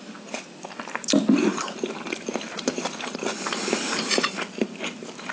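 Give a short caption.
Close-miked chewing of rice noodles and marinated mussels: many small wet mouth clicks.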